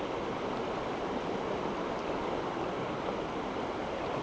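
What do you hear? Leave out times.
Chattahoochee River water rushing steadily past the bank. The river is rising, which the angler puts down to a water release from Buford Dam upstream.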